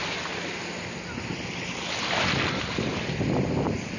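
Small sea waves washing in the shallows, with wind gusting on the microphone, strongest about halfway through. A jet ski's engine drones faintly in the distance.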